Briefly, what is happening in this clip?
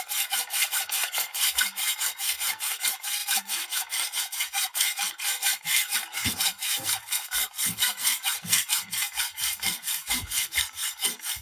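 Hand saw cutting metal in fast, even back-and-forth strokes, trimming an oversized nut down to size.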